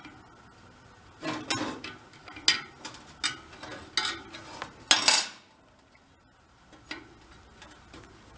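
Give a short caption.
Metal clinks and knocks of a wrench and loose steel hub parts being worked on a spoked moped wheel hub.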